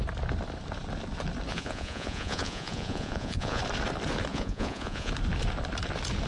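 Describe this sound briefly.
Wind buffeting the microphone and a mountain bike rattling and clattering over rough, potholed ground on a fast descent.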